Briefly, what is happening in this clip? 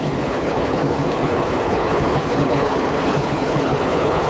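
Express train hauled by WDM-3A diesel locomotives passing at speed.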